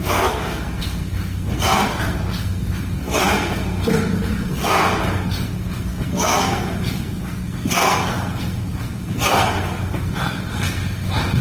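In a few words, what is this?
breathing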